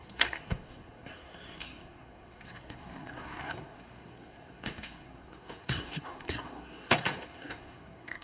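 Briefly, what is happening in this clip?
Light clicks, taps and rubbing of small hand tools and heavy card being handled on a workbench.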